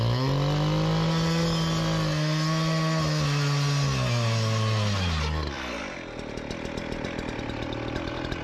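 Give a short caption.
Stihl two-stroke cut-off saw revving up and cutting through PVC drain pipe, its pitch sagging slightly as the wheel bites.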